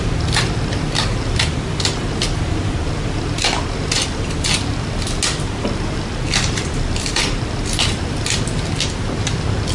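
Kitchen knife slicing green chillies held in the hand, each cut a short crisp click as the blade snaps through the chilli, coming irregularly about one or two times a second.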